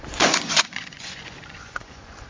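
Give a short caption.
Shotgun firing at doves.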